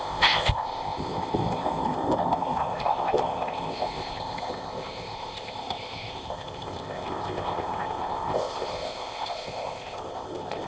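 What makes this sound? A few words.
scuba bubbles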